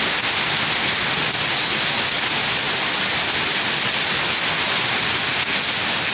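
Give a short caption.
Heavy rain pouring steadily onto a wet paved street and trees, an even, unbroken hiss.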